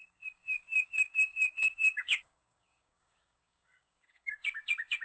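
A bird singing two phrases of rapid, evenly repeated high notes, about six a second. The first phrase ends in a quick flourish; the second comes about two seconds later.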